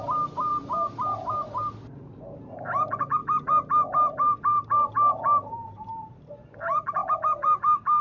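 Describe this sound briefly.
Zebra dove (perkutut) cooing.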